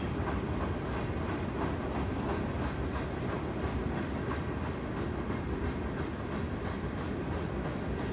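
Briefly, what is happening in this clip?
Providence and Worcester stone train's loaded freight cars rolling past on the rails, a steady low noise with some clickety-clack that holds unchanged throughout.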